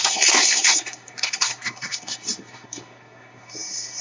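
Foil trading-card pack wrapper crinkling as it is torn open, loudest in the first second. A run of lighter crackles and clicks follows as the cards and wrapper are handled.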